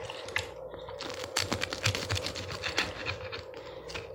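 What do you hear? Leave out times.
Rotary pizza cutter rolling and scraping through the burnt crust of a pan pizza.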